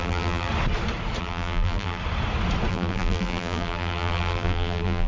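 School bus cabin noise while driving: a steady low engine and road rumble, with scattered rattles and clicks from the bus body.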